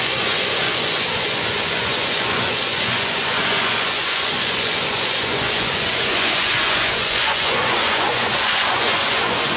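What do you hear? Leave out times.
Hot-water pressure washer jet hissing as it blasts the steel bars and floor of calf pens.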